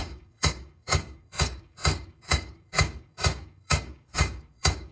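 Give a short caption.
Hammer taps on a valve guide driver, driving a valve guide into a Harley flathead engine part.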